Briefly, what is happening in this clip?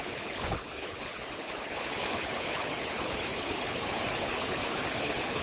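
Heavy downpour of rain: a steady, dense rushing hiss, with a few brief low bumps.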